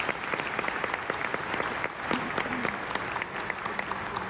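Audience applauding: many people clapping at once, easing off slightly in the second half.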